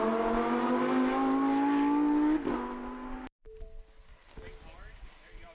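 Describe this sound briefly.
Shelby Super Snake F-150's supercharged V8 accelerating hard.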